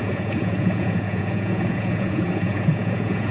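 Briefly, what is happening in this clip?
Motorboat engine running steadily at low speed, a constant low drone.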